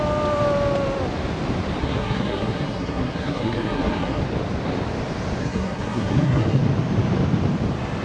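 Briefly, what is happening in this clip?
Wind buffeting the camera microphone in a moving jeep, a steady rush with gusts in the low end and road rumble underneath.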